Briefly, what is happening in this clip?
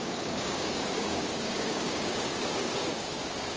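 Water pouring steadily over a concrete canal weir and churning in the channel below.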